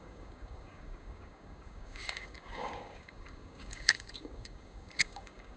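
Two sharp clicks, about three and a half and four and a half seconds in, with soft rustling just before them, over a low rumble of wind on the microphone.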